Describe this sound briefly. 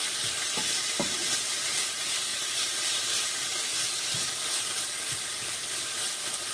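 Sliced chicken breast and onion sizzling in a frying pan, stirred with a wooden spatula that scrapes and clicks against the pan.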